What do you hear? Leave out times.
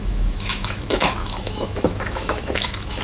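Close-miked chewing of gyoza dumplings: an irregular run of short mouth clicks and smacks as the food is worked in the mouth.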